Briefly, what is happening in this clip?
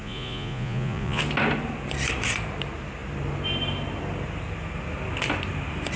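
Spring-loaded desoldering pump being cocked and fired to suck solder off a potentiometer's pins on an amplifier circuit board.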